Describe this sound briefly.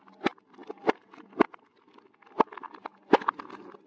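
Plastic cups crushed under a slowly rolling car tyre.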